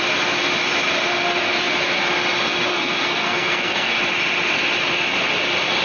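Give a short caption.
Rotary 72-head glass bottle washing machine running, its nozzles spraying water over the bottles: a steady hiss of spray over the machine's running noise, with a faint held tone.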